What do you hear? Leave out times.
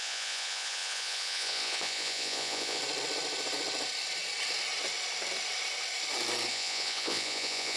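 iRobot Roomba robotic vacuum running: a steady whir of its vacuum motor and brushes with a high whine, broken by several sharp knocks as it bumps against a low metal furniture frame.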